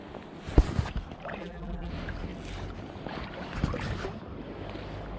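River current rushing and lapping close to the microphone, which sits at the water surface. A sharp knock about half a second in is the loudest moment, and a few lighter knocks follow.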